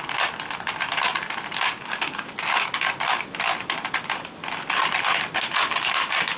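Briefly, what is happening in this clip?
A silicone-lubricated Rubik's cube being speedsolved: its plastic layers turned rapidly by hand, making a fast, continuous run of clicks and clacks.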